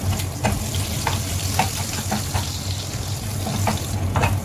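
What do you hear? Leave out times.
Chopped onion, garlic and ginger sizzling in hot oil in a frying pan, with a metal spoon scraping and clinking against the pan as it stirs.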